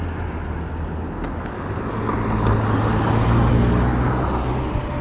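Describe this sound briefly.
Steady road noise of a bicycle rolling over city asphalt.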